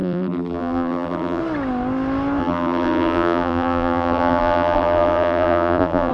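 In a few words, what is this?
car engine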